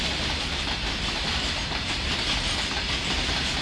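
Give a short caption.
Long freight train of open-top wagons running through at high speed, a steady rumble of wheels on the rails.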